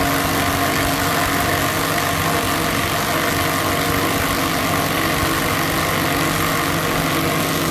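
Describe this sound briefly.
Two 20V brushless mid-torque impact wrenches, a Kimo and a Hercules, hammering together on high as they drive 8-inch lag bolts with 19 mm sockets into a wooden beam, a loud steady hammering.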